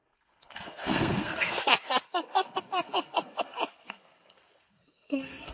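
A swimmer splashes loudly in the river about a second in. He then lets out a quick run of about eight short cries, each falling in pitch. Near the end come another brief shout and lighter splashing.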